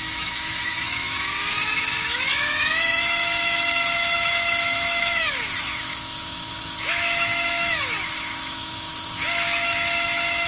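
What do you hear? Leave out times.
Arrma 4S BLX brushless RC motor, freshly fitted with new sealed bearings, spinning unloaded with a high electric whine.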